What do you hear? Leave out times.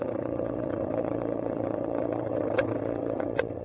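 Quad ATV engine running under way along a dirt trail.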